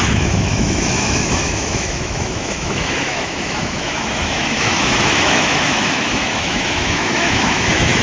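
Sea waves washing onto the shore, swelling near the start and again near the end, with wind buffeting the microphone.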